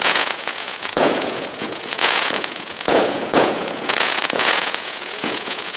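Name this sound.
fireworks cake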